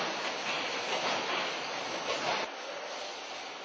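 Fast-Baler 500 baling machine and packaging line running: a loud, steady mechanical noise with a hiss that swells now and then. About two-thirds of the way in it drops abruptly to a quieter, steadier noise.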